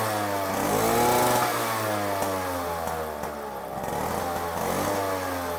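Yamaha RX100's single-cylinder two-stroke engine revved twice from idle, each rev climbing and then falling back, the first peaking about one and a half seconds in and the second about five seconds in.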